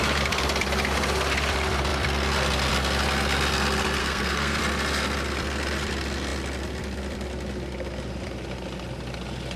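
Wartime Volkswagen military car's air-cooled flat-four engine running loud and steady, slowly getting quieter.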